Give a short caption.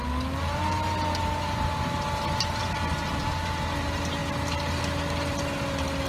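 Same Audax 220 tractor's six-cylinder diesel engine running steadily under load while driving a Maschio Aquila power harrow through the soil.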